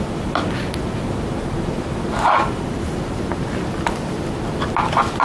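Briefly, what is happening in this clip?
Thin clear plastic chocolate mold being flexed and handled, giving bursts of crackles and sharp clicks as set chocolate lollipops are popped out of it.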